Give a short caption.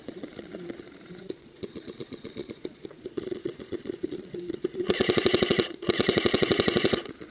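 Airsoft electric guns firing on full auto.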